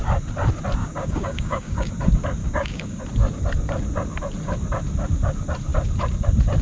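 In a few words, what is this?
dog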